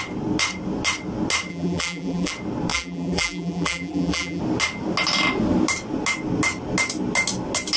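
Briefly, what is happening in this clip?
Hand hammer forging a red-hot spring-steel bar on an anvil.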